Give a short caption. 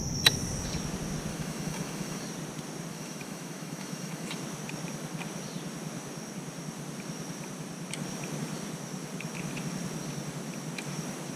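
Insects chirring in a steady high-pitched drone.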